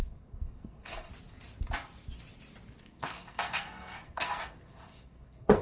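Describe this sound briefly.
A metal tin box being handled on a wooden table: the lid clicking and scraping, paper banknotes rustling as they are taken out and thumbed through.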